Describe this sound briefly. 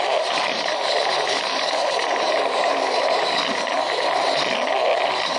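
Plarail toy train running along plastic track: its small battery motor and gears whir steadily while the wheels give off a continuous rattle of fine clicks.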